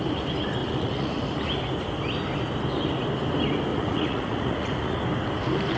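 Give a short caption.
Woodland ambience: a steady background noise with short, faint bird chirps now and then.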